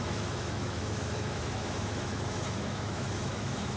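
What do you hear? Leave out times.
Steady rumble and rolling noise of a freight train's cars passing, with no horn or other sudden sounds.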